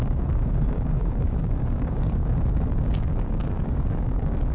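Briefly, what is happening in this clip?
Heavy wind buffeting on a mobile phone's microphone in a moving car, over the car's road noise: a loud, steady rumble.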